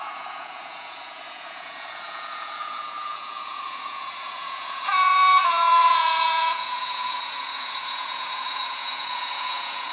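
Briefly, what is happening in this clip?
Hornby HM7000 DCC sound decoder playing a Class 56 diesel's engine sound through a model locomotive's small speaker.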